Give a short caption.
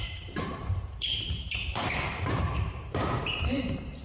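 Badminton rally.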